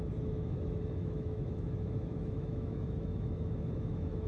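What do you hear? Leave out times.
Jet airliner cabin noise by the wing during descent to land: a steady loud rush of turbofan engine and airflow with a steady humming tone running through it.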